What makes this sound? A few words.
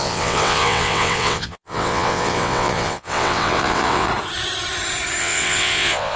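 vehicle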